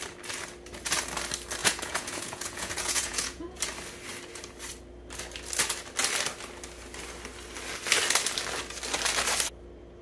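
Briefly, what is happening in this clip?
Parchment baking paper crinkling and rustling in irregular spells as it is peeled off a loaf of bread, over a faint steady hum.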